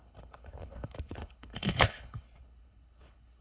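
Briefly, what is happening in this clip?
Handling noise from a camera being picked up and moved.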